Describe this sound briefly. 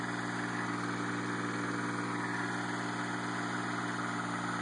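Ford LGT 14D garden tractor's diesel engine starting on the key.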